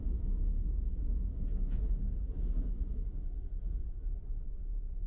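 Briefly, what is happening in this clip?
Deep, steady rumble of an ITX-MAUM electric multiple unit running along the rails, heard inside the train.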